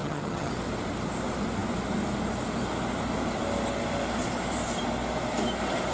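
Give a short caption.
Semi-trailer trucks driving past slowly: a steady diesel engine drone.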